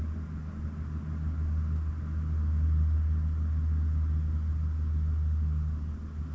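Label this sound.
rumble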